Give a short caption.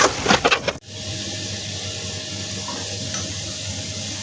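Soya-chunk and potato curry bubbling in a metal kadhai, with a metal ladle scraping and clinking against the pan as it is stirred.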